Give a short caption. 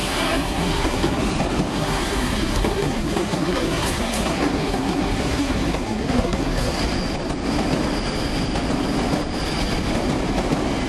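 Tobu 50070 series electric train pulling away from an underground station platform. Its IGBT VVVF inverter whines in several rising tones as it accelerates.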